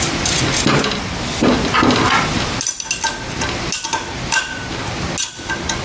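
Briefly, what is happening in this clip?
Scattered metallic clinks and knocks of stainless steel sampler parts being handled and fitted together on a tabletop.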